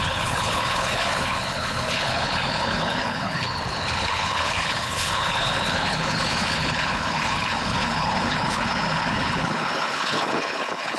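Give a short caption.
Clark Michigan 475B wheel loader running under load: its big diesel engine runs steadily while a high whine rises and falls as the bucket is raised and tipped.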